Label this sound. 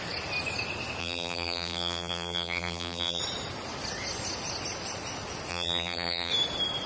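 bird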